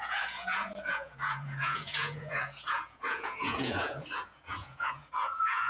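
Pit bull barking and yipping excitedly in quick short calls, several a second.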